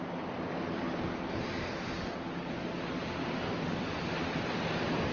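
Sea surf washing and breaking against the concrete blocks of a breakwall, with wind buffeting the microphone. One brighter, hissier wash comes about two seconds in.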